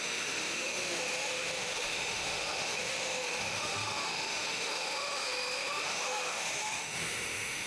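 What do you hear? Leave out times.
A motor running steadily with a whirring hum, its whine wavering up and down in pitch, and a high thin tone coming and going.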